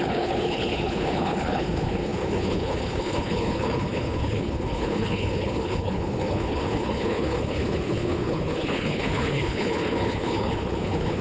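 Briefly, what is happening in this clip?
Go-kart motor running at racing speed, heard from the driver's seat, its pitch rising and falling as the kart speeds up on the straights and slows for the corners.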